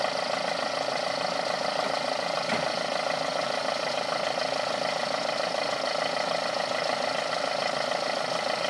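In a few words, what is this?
car engine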